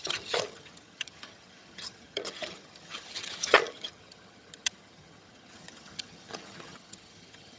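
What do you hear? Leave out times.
Split firewood knocking and clattering as pieces are set into a metal fire pit, with scattered sharp clicks.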